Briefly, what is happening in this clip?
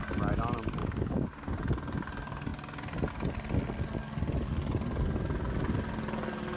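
Helicopter circling overhead: a steady rotor and engine drone that slowly swells and fades.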